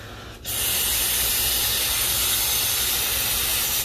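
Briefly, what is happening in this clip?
Mouth-inflating a vinyl swim ring.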